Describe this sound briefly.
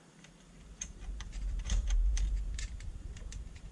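Scattered sharp clicks and light rattles of alligator-clip test leads being handled and clipped onto wire connectors.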